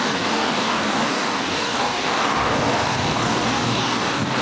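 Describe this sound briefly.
Steam locomotive hauling a train of coaches approaching, under a steady rushing noise with wind on the microphone.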